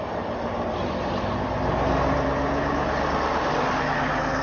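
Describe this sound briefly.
A convoy of buses and coaches driving past close by, one after another: engine drone and tyre noise.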